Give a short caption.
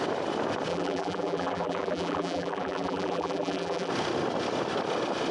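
Motorcycle running under way at a steady pace, its engine mixed with a constant rush of wind and road noise on the rider's microphone.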